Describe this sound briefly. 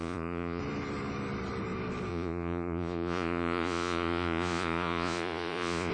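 Kawasaki KH500's two-stroke triple engine heard on board while riding. Its note sags slightly.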